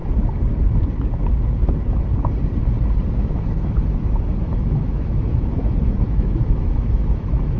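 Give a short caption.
Underwater rumble ambience: a steady, deep, even rumble with faint scattered small ticks above it.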